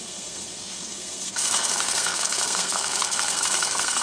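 Stovetop pressure cooker with a weighted regulator set for 15 pounds, venting steam as it comes up to pressure. A faint hiss slowly builds, then about one and a half seconds in it jumps to a loud steady steam hiss with a fast rattle as the regulator begins to let steam out.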